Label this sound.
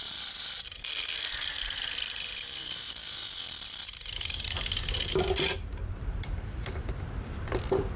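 angle grinder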